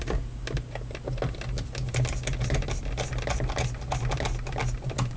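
Quick, irregular small plastic clicks and taps from hands pressing and fitting parts onto a headset ear cup.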